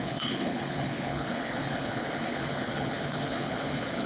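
A steady low hum in the kitchen under a pan of chickpea curry at the boil, with one sharp click about half a second in as tomato pieces are dropped into the pan.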